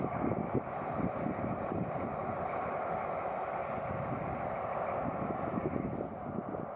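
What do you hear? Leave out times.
Twin diesel engines of a DR class 118 (V180) diesel-hydraulic locomotive running steadily as it rolls slowly along with its train. Strong wind buffets the microphone throughout, with gusts rumbling underneath.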